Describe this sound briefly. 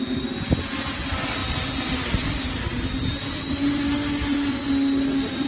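DJI hexacopter flying close overhead.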